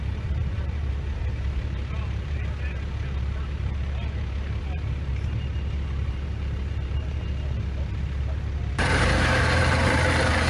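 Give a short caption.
Air-ambulance helicopter running on the ground with its rotors turning, a steady low hum.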